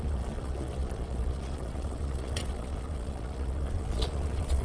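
Steamed fish and okra simmering in a pan on a propane camp burner: a steady hiss over a low rumble, with a couple of faint clicks.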